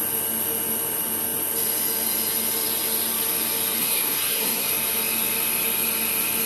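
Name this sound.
wire EDM machine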